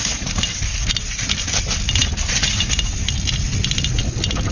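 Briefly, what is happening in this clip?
Mountain bike rolling fast over a dirt trail littered with dry leaves: tyres crunching and crackling through the leaves and the bike clattering over bumps. Under it runs a steady low rumble of wind and trail vibration on a rider-worn camera's microphone.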